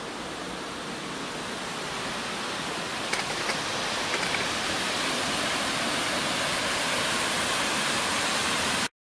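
Mountain torrent rushing over boulders in a rocky gorge: a steady rush of white water that grows slowly louder and cuts off suddenly about nine seconds in.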